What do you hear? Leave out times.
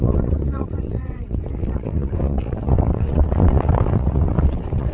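Wind buffeting the microphone.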